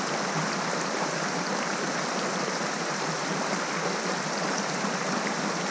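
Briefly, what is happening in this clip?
Small waterfall cascading over rocks into a pool: a steady, unbroken rushing of water.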